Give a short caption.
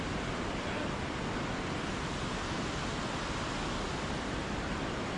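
Steady, even rushing roar of a fast white-water mountain river.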